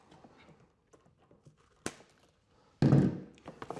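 Cable ties being snipped off a coiled charging cable with cutters: a few faint clicks and one sharp snip about two seconds in, then a loud thunk about three seconds in.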